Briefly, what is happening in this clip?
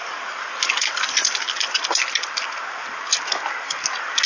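Irregular sharp clicks and light rattles from a bicycle being ridden, over a faint steady hiss.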